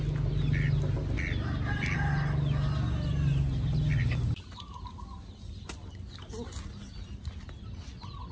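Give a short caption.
Chickens clucking in the background, with short calls scattered through.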